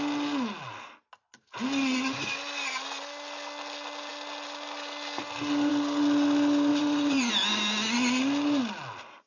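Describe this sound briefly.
X-ACTO Mighty Mite electric pencil sharpener grinding a pencil.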